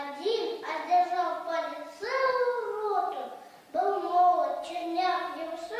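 A boy reciting a poem aloud in Russian, in slow, drawn-out phrases with short pauses between them.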